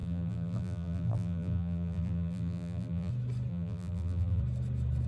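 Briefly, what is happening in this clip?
Wad of tissue rubbing and scraping over the chips of a MacBook Pro logic board, wiping them clean, over a steady low hum.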